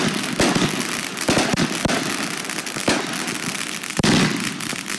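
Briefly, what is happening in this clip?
Aerial fireworks bursting overhead in quick succession: a dense run of bangs and crackling pops.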